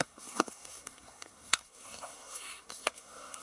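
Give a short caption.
Handling noise: rustling and shuffling with several sharp clicks and knocks.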